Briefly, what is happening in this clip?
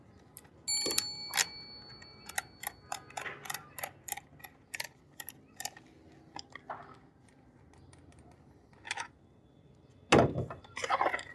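Metal parts of a Beretta 301 semi-automatic shotgun clicking, clinking and knocking as it is taken apart by hand and the pieces are set down on a wooden table.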